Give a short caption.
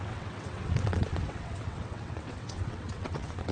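Steady rain falling on hard surfaces: an even hiss with scattered sharp drip ticks, over a low rumble.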